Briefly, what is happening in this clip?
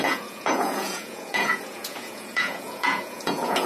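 A spoon stirring and knocking against the pot in a series of sharp, irregular scrapes and clinks, over a faint sizzle of whole spices and dried red chillies frying in hot oil for a tadka.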